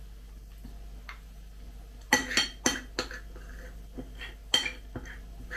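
Metal spoon clinking against a ceramic bowl while scooping cereal flakes with kefir. A quick run of sharp clinks starts about two seconds in, with a few more single clinks later.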